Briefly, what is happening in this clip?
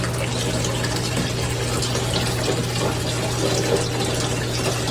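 Small decorative water fountain trickling and splashing steadily, with a steady low hum underneath.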